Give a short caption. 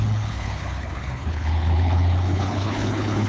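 Cummins diesel engine of a Ford LNT9000 semi truck pulling a loaded flatbed trailer, working hard under heavy throttle (rolling coal) as it accelerates away.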